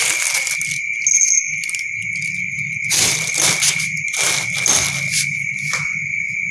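Thin plastic bag crinkling in several short rustles as a calico kitten paws at it, over a steady high-pitched cricket trill.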